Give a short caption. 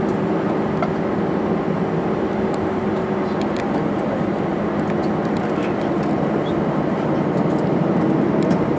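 Steady cabin noise of an Airbus A320 taxiing, its two CFM56 engines at idle under a low hum.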